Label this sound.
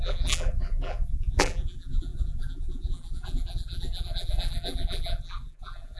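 pencil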